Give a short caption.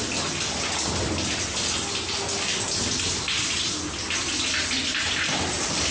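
Handheld shower head spraying water onto a wet dog's thick coat in a stainless-steel dog-wash tub: a steady hiss of running water with scattered small splashes.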